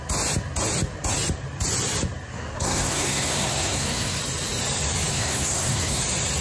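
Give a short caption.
Compressed-air paint spray gun hissing as red paint goes onto a car sill.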